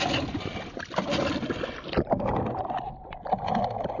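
Yamaha Enduro two-stroke outboard pushing a dinghy through the water, heard with wind and splashing. About two seconds in the sound turns muffled and bubbly as it is heard from underwater beside the motor's lower unit.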